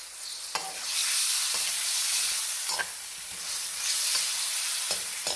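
Slit whole bitter gourds sizzling in hot oil in a metal kadai over a medium flame, a steady hiss broken by a few sharp clicks as a spatula turns them against the pan.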